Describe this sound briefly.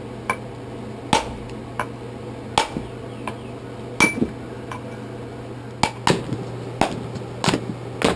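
Hammer striking a chisel held against a rough stone to shape it.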